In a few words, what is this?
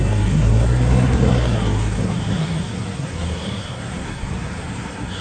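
vehicle engine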